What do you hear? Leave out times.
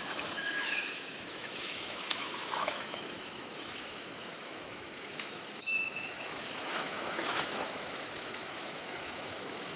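Steady, shrill one-tone chorus of forest insects, with scattered light clicks and knocks.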